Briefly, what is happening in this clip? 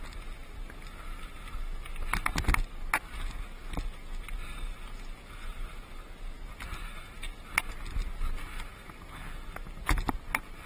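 Mountain bike rolling over a rocky dirt trail: the tyres crunch on gravel under a steady low rumble, and the bike gives a dozen or so sharp knocks and rattles at irregular intervals as it hits rocks.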